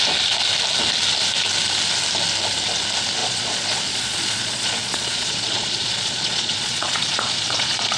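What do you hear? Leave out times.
Poppy-seed and dried-coconut paste sizzling in hot oil in a metal kadhai as a spatula stirs it, with faint scraping ticks; the paste has just gone into the oil to be fried.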